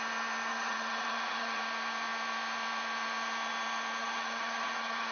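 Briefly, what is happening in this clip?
Heat gun switched on, its fan motor spinning up to a steady whine over the rush of blown air, used to reflow solder paste.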